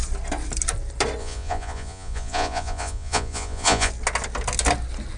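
Graphics card handled and fitted into a PC's PCIe slot: scattered knocks and clicks of the card against the steel case and slot, the sharpest about four seconds in, over a steady low hum.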